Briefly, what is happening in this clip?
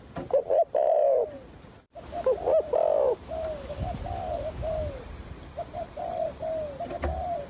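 Spotted dove cooing over and over: runs of short, arched coo notes in quick succession with brief pauses between phrases.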